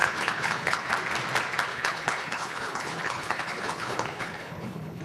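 Audience applauding. The clapping is dense at first, then thins out and fades near the end.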